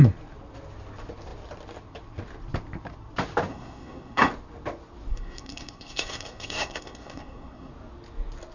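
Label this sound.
card pack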